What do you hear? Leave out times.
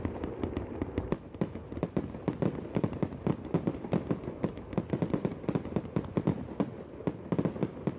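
A 150-shot, 30 mm fireworks cake firing in quick succession: a long string of sharp launch thumps and aerial bursts.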